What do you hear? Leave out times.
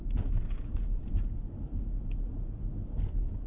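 Steady low road and engine rumble heard from inside a moving car's cabin, with frequent light, irregular clicks and rattles.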